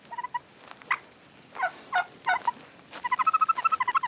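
Domestic tom turkeys gobbling: a few short gobbles, then a longer, rapid rattling gobble about three seconds in.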